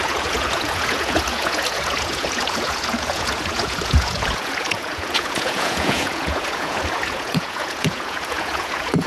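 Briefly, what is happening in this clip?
A shallow open creek running between shelf ice, a steady rush of water.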